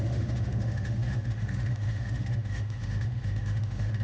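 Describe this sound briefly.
Fox-body Mustang's Ford small-block V8, fitted with a B303 camshaft, running steadily and loudly, heard from behind the car at the exhaust tips.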